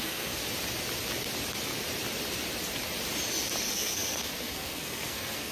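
Steady rush of rain falling on wet pavement mixed with the storm-swollen creek's floodwater, with scattered faint clicks of drops.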